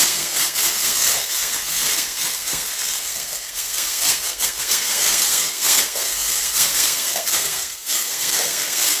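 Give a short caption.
Thin plastic shopping bag crinkling and rustling without a break as gloved hands handle it, with many small irregular crackles.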